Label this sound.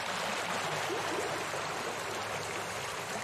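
water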